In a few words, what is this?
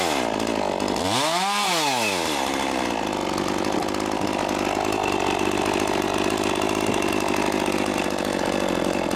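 chainsaw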